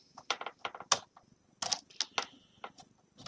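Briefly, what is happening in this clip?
Irregular light clicks and ticks of a small Phillips screwdriver turning out the tiny screws on the side of a laptop's LCD panel.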